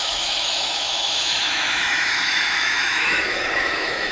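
Compressed air hissing out of a resin-casting pressure pot through its release valve as the 20 psi inside is let down slowly. It is a steady hiss, and a whistling note in it slides lower from about halfway through.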